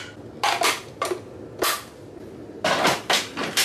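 Hard plastic clicks and clacks of a Ninja Creami ice cream maker's pint, outer bowl and lid being fitted together and locked into the machine: several separate sharp knocks, then a quick run of them near the end.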